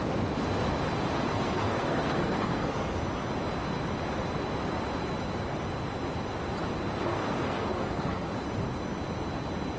Sound of the waves, On the bank
Zoom H2n MS+XY
Gushan District, Kaohsiung City, Taiwan, 22 November 2016